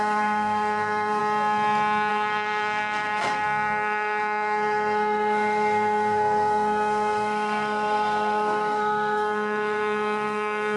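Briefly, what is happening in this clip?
A ship's horn sounding one long, unbroken blast at a steady pitch.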